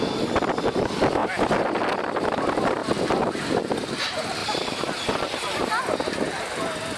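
Spectators talking over the running engines of banger racing cars on the track.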